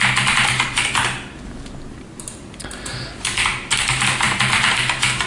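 Typing on a computer keyboard, a rapid run of key clicks in two spells separated by a quieter pause of about two seconds.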